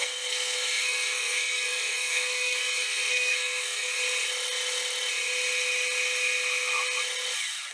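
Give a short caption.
Metal lathe running under cut as a hand-swung ball-turning radius tool shapes a rounded end on a bar, with a steady whine and cutting noise.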